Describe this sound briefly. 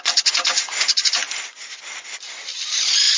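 Milwaukee cordless impact driver driving screws into a plywood jig.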